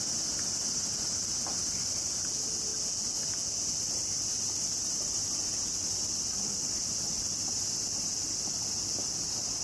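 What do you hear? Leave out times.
Steady, high-pitched chorus of insects singing, an unbroken drone.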